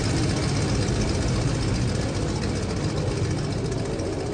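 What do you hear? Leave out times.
Radial engines of a B-17 Flying Fortress, four Wright R-1820 Cyclones.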